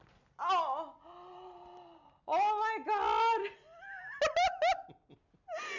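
A woman's drawn-out wordless cries and moans as her neck is adjusted in a traction strap, turning into laughter, with a few sharp clicks just before the laugh.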